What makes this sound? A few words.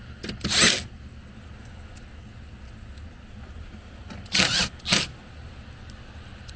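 cordless driver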